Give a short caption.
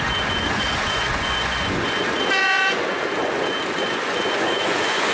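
Level-crossing warning signal beeping in a steady, rapid pulse over the low rumble of an approaching diesel freight locomotive.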